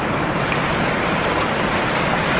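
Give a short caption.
Small waves washing in shallow surf, with wind.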